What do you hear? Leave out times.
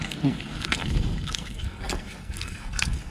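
Water splashing and sloshing in many small, irregular splashes.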